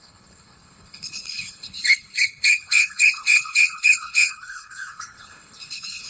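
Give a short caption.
A bird singing.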